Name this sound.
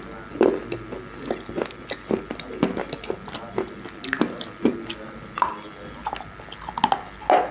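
clay eating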